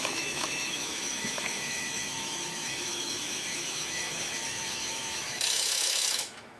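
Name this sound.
toy crane motor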